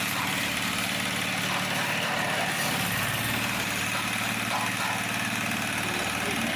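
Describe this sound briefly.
Small diesel engine running steadily, driving a soil crusher as soil is fed through it. There are a few sharp knocks and scrapes scattered through as the soil is shovelled in.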